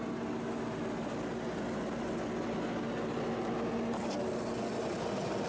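Skid steer loader's engine running steadily, a continuous low hum with a few held tones.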